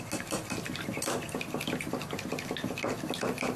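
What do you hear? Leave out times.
Chopsticks beating raw eggs in a ceramic bowl.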